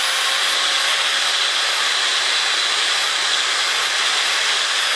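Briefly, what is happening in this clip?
Handheld angle grinder running with a steady whine, its disc grinding the broken bolt flange on a 1949 Allis-Chalmers G tractor's cast-iron frame to clean it up before welding.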